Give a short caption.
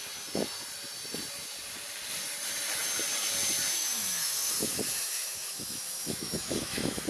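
ALZRC 450-size electric RC helicopter flying aerobatics overhead: a high motor and rotor whine that wavers up and down in pitch and swells and fades as it manoeuvres, over irregular low thumps.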